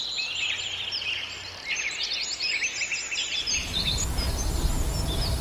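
Birds chirping and singing, many short repeated calls overlapping, with a low rumble that joins about four seconds in and slowly grows louder.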